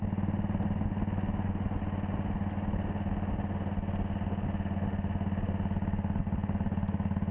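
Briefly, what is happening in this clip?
1939 Red Panther Model 40's single-cylinder engine running at a steady cruising speed under way, its exhaust note holding one even pitch.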